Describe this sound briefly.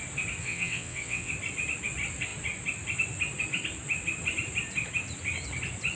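Tropical forest insects.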